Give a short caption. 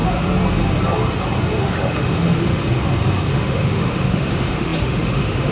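Steady low hum of room background, with a couple of brief light clicks of small plastic parts and screws being handled in the hands, late in the stretch.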